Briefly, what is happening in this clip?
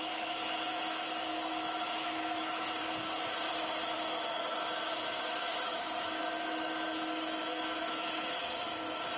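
Airbus A330-300's twin turbofan engines at taxi power as the airliner taxis past: a loud, steady whine with several held tones.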